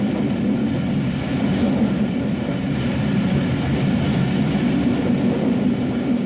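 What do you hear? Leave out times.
Bangladesh Railway passenger train running along the track, heard from the rear of its last coach: a steady, loud rumble of the wheels on the rails.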